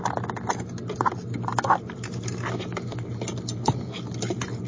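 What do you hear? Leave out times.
Scattered small metallic clicks, taps and scrapes of a bolt on a socket and extension being worked into place as it is threaded in by hand, over a steady low hum.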